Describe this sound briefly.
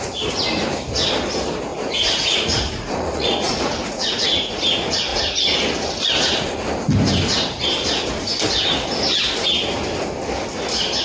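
Small birds chirping over and over in short, high, falling notes.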